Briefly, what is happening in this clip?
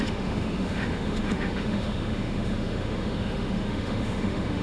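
Steady cabin hum of a 2014 Toyota RAV4 idling, heard from inside the car.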